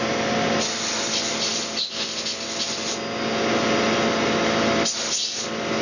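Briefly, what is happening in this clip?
Honda 15 hp four-stroke outboard running on a test stand.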